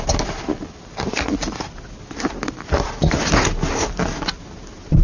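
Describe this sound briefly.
Fingers squishing and poking thick white fluffy slime, giving irregular sticky crackles and clicks.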